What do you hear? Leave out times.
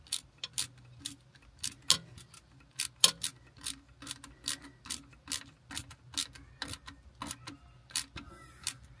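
Irregular metallic clicks and clinks of hand tools on a boat's inboard engine, with a few quick runs of ticks, as hoses and their clamps are worked on. A faint steady low hum lies underneath.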